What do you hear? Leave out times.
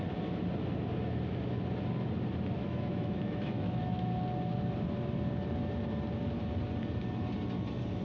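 Diesel engine of a HAMM single-drum road roller running steadily at close range as the roller rolls slowly past, a dense, even machine noise with faint steady whines over it.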